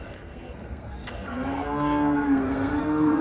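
A cow mooing: one long, steady call of about two seconds, starting about a second in.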